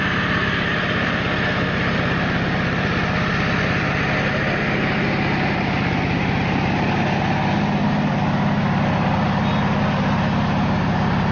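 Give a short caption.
Kubota RT140 two-wheel tractor's single-cylinder diesel engine running under load as it pulls a fully laden trailer of rice sacks.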